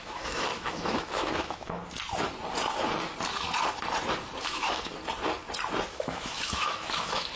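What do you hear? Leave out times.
Close-up ice eating: pieces of powder-dusted ice crunched between the teeth and chewed in rapid, repeated crunches.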